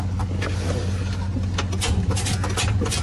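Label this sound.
starter solenoid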